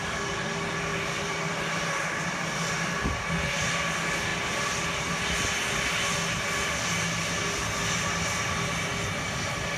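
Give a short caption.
Twin jet engines of an Airbus A320-family airliner running at taxi power as it rolls past.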